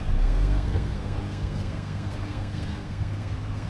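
Tourist road train's engine running steadily as it rolls along a street, with a car passing close alongside as a brief louder swell about half a second in.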